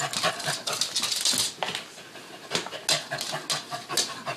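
Dogs shuffling about on a hardwood floor, panting and sniffing, with scattered light clicks from claws and collar tags.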